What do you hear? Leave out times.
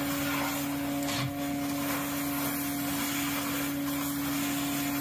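Vac-Tron vacuum excavator running steadily, its hose sucking water and mud out of a catch basin. The sound is a loud, constant mechanical hum under an even rushing suction noise.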